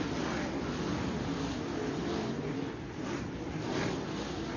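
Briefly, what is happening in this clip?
A field of dirt late model race cars with V8 engines running hard on a dirt oval, several engines blending in a continuous loud drone whose pitch rises and falls as the cars pass and slide through the turn.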